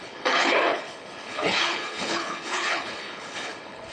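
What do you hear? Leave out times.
A large porcelain floor tile being handled and set down into fresh tile adhesive.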